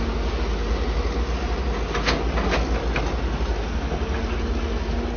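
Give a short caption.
Kobelco SK250 hydraulic excavator's diesel engine running steadily under load through a dig-and-dump cycle.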